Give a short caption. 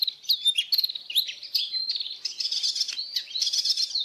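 Long-tailed shrike (cendet) singing: a fast, unbroken stream of sharp chirps and trills.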